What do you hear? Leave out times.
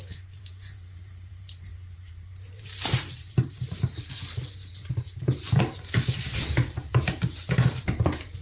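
A Bengal kitten batting at a teaser wand's crinkly foil streamers on a granite countertop.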